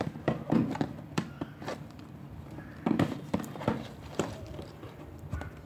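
Irregular sharp knocks and taps of hands handling a cardboard toy box, several in quick succession at the start and a cluster again around the middle.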